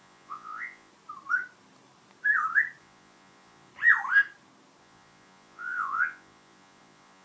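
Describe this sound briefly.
Congo African grey parrot whistling her newly learnt whistle over and over: six short phrases of swooping up-and-down glides with short pauses between.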